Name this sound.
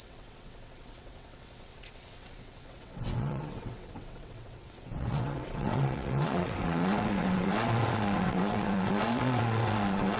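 car engine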